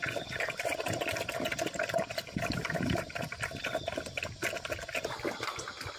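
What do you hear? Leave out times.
Black pigs feeding at troughs: steady wet slurping, smacking and chewing.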